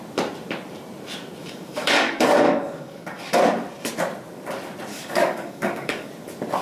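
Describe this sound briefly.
Skateboard on concrete.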